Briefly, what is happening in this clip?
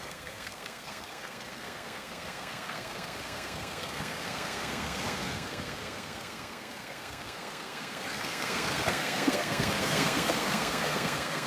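Small waves washing up over sand and around boulders at the water's edge.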